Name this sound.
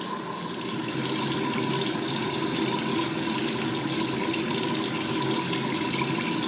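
water tap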